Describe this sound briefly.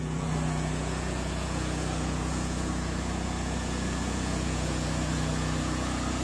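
A 7000 PSI gas pressure washer's jet blasting paint off a metal wall: a loud, steady hiss over the running engine.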